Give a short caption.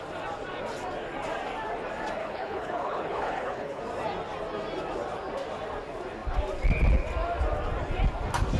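Voices of football spectators talking and calling out.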